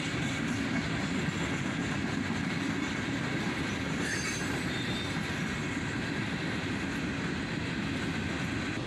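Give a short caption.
Freight cars of a passing manifest train rolling by at trackside: the steady rumble of steel wheels on rail, holding even throughout.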